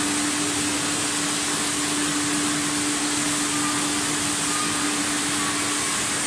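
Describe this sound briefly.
Water bottling line running: a steady machine noise of conveyors and motors.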